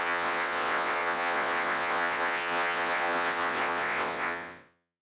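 Audience applauding: many hands clapping in a dense, steady patter that fades out and stops about five seconds in.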